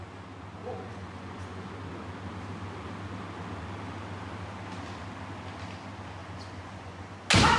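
Steady low room hum while two kendo fencers hold their stance. Near the end comes a sudden loud strike: bamboo shinai hitting armour and a stamping foot on the wooden floor, with a kiai shout starting.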